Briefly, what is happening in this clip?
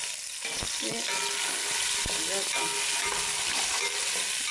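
Sliced onions sizzling in hot oil in a large aluminium pot, with scattered clicks and scrapes of a wooden spoon stirring them against the pot.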